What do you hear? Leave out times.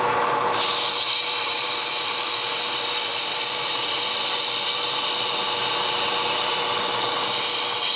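Bridgeport milling machine running.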